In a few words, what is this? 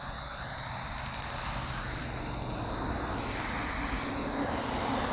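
vehicle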